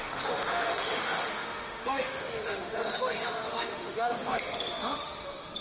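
A basketball being dribbled on a hardwood gym floor, with men talking faintly in the background.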